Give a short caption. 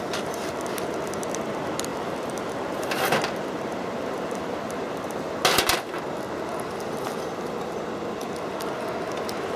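Steady rush of the squirrel-cage blower feeding air into a coal forge fire, with small crackles from the burning coal.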